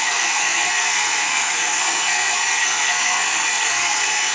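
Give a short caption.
Toilet cistern refilling after a flush: water hisses steadily through a newly fitted fill valve, with a thin whistling note in the hiss.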